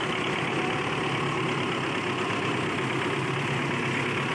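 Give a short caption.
Belarus 510 tractor's diesel engine running steadily, heard close to the engine bay.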